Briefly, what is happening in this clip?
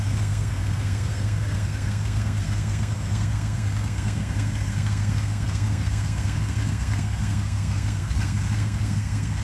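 Carbureted Chevrolet V8 of a 1987 Chevrolet K10 idling steadily, warming up after its first start following a head gasket replacement.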